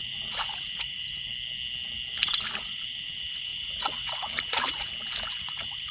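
Shallow water splashing and sloshing in short, irregular bursts over a steady high chorus of frogs and insects.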